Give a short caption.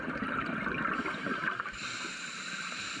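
Scuba diver breathing through a regulator underwater: a hiss on each inhale.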